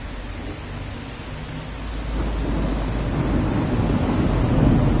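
Rain falling steadily during a thunderstorm, with a low roll of thunder that builds from about two seconds in and is loudest near the end.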